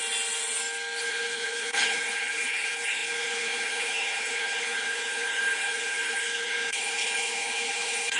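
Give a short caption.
Table saw running and cutting through wooden boards.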